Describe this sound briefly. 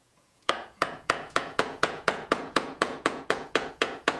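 Mallet rapidly tapping a carving gouge into a wooden block, hollowing out a small carved boat hull.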